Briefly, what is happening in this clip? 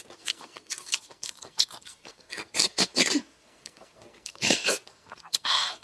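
Marrow being sucked and slurped out of braised bone sections, close to the microphone.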